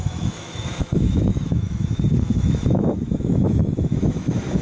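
Wind buffeting the microphone in uneven gusts over the faint buzz of a Gaui 330X-S electric quadcopter's motors and propellers flying overhead.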